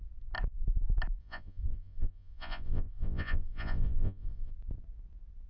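Fingertip taps and handling thumps on a smartphone, close to its own microphone, while digits are typed into a CNC simulator app's on-screen keypad. A low rumble runs throughout, with a series of short, sharp clicks between about a half and four seconds in.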